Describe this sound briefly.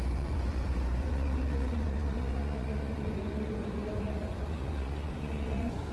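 Tour bus's diesel engine pulling away and driving past close by.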